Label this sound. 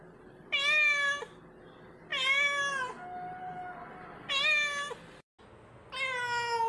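cat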